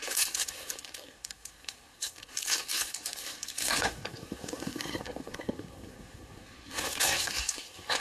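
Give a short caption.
Crinkling of the aluminium foil that covers a paint-pouring turntable, with scattered knocks as gloved hands stop the spin and spin it again.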